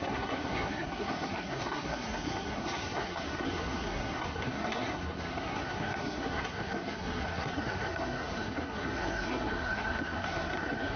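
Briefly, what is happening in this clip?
Freight train of tank cars rolling slowly past at close range, wheels clicking over the rail joints over a steady rumble.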